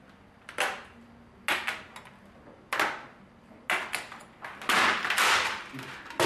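A plastic computer keyboard being broken apart by hand: about seven sharp cracks and snaps, each with a short crackling tail, coming closer together near the end.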